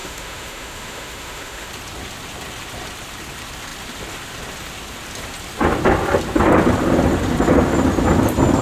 Birdwood Rd, Cambridge, UK - City Thunderstorm
Thunderstorm recorded from garden under shelter. Birds singing and searching for food, passing traffic and general street noise can be heard.
Zoom F1 and Zoom XYH-6 Capsule